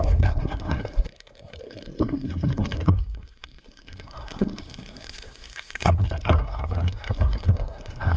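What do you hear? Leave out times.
Water sloshing and gurgling around an underwater camera held by a snorkelling spearfisher, heard muffled with a deep, uneven rumble and a few sharp knocks.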